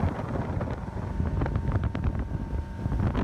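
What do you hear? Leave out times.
Motorboat underway: wind buffeting the microphone over the steady sound of the boat's motor running.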